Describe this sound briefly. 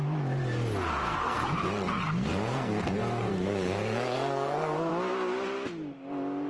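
Porsche 911 GT3 rally cars' flat-six engines revving up and down through the gears as they pass, one after another.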